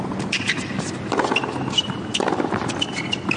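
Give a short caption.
Tennis rally on a hard court.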